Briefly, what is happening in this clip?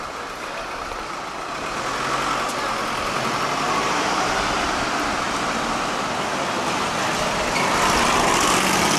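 Street traffic on a city shopping street.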